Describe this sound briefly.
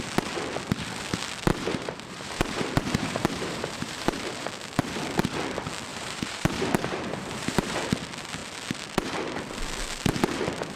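Display fireworks going off in quick succession.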